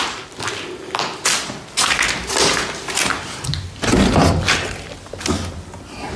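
Footsteps over dry leaves and debris on a concrete floor: irregular scuffing steps, with one heavier thud a little past halfway.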